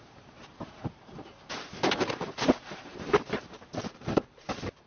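Scattered knocks, clicks and clatters of wood and tools being handled on a workshop floor and bench, busiest about two seconds in and again around three to four seconds in.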